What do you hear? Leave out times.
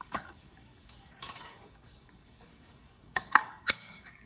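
A ring-pull can opened by hand.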